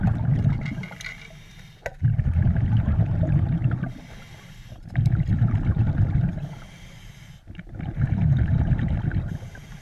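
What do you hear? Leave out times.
Scuba diver breathing underwater through a regulator.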